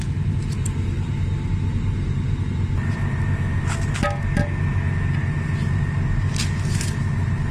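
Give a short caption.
Steady low machine hum throughout.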